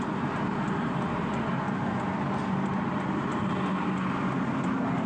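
Steady car noise heard inside the cabin, an even mix of engine and road rumble, starting abruptly just after the start.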